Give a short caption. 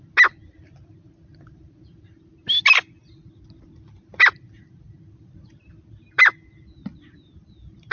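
Grey francolin calls.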